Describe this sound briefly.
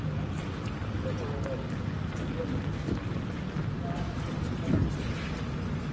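Street noise on a wet road: steady traffic rumble and wind on the microphone, with scattered distant voices.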